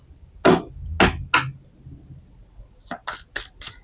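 Tarot cards being handled and shuffled: three sharp card snaps in the first couple of seconds, then a quick run of small card clicks near the end as shuffling gets going.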